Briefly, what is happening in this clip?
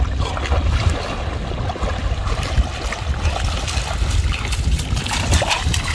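An American bulldog wading through shallow river water toward the bank, his legs splashing.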